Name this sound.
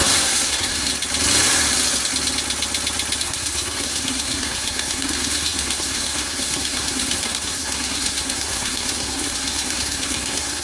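motorcycle engine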